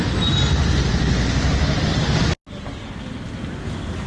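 Steady outdoor street noise with a low traffic rumble. It drops out abruptly about two and a half seconds in and comes back quieter.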